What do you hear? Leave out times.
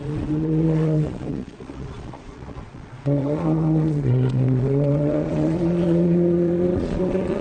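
Audi A4's turbocharged four-cylinder engine heard from inside the cabin under hard acceleration, its note climbing in pitch and dropping back at each gear step, over and over.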